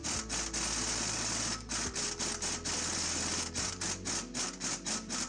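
Impact wrench hammering on the front wheel hub of an Isuzu D-Max: two long runs of about two seconds each, then a string of short trigger bursts, several a second.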